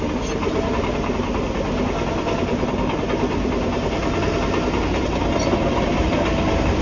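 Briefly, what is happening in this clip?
Shantui DH17C3 crawler bulldozer's diesel engine running steadily under load with its steel tracks clanking, as the dozer pushes and spreads dirt with its blade.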